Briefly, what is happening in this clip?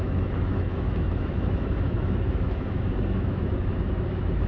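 Steady road noise inside a car cruising on a highway: a deep, even drone of tyres and engine.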